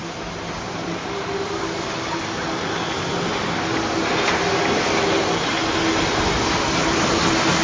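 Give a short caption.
Class 65.10 steam tank locomotive hauling a passenger train, growing steadily louder as it comes near.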